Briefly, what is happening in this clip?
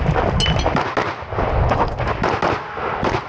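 A shot-timer beep.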